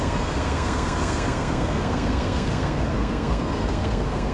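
Freight cars of a CSX manifest train rolling past at speed: a steady, loud rumble and clatter of steel wheels on the rails, with a faint thin whine running over it.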